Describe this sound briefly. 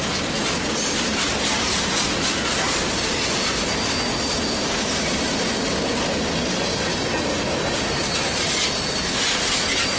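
Freight train cars (tank cars and boxcars) rolling past at speed: a steady loud rumble of steel wheels on rail with fast, irregular clicking over the rail joints and a faint, intermittent high wheel squeal.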